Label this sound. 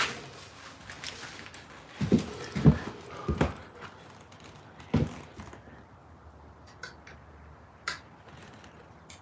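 handling noise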